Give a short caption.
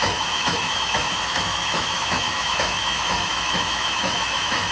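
Ridgid K-45 drum drain snake running steadily, a motor whine with fast ticking as the spinning cable is fed forward into a clogged washing machine standpipe to feel for the obstruction.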